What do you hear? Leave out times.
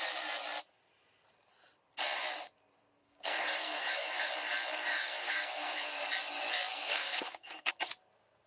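Power drill with a Bosch hole saw cutting a hole through a plastic car hubcap: two short bursts.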